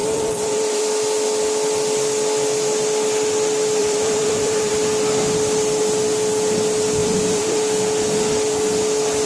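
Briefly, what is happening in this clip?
Kärcher 140-bar electric pressure washer running under load.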